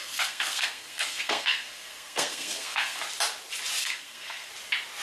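Paint roller spreading wet RedGard waterproofing membrane: a run of short, irregular strokes, several a second.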